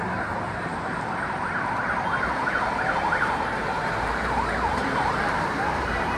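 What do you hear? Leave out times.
Emergency vehicle siren wailing over city traffic noise.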